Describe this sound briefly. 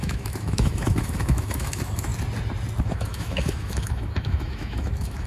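Quarter horse mare's hoofbeats, a run of irregular thuds over a steady low rumble.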